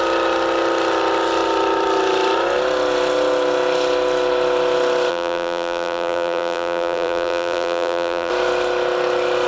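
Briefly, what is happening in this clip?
Tractor engine running steadily under load.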